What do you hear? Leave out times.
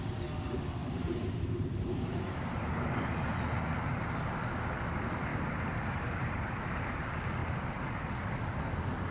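Vehicle noise: a broad rushing sound like traffic going by.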